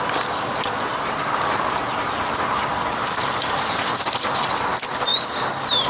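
A wild bird calling about four and a half seconds in: a couple of quick whistled glides, then a fast, dry trill. Under it runs a steady background hiss with scattered light clicks.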